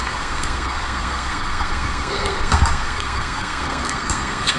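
A few faint, scattered clicks from a computer mouse and keyboard.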